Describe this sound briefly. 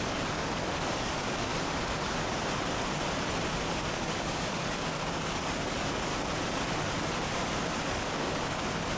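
Small mountain creek rushing over boulders into a pool, a loud, steady sound of fast whitewater that does not change.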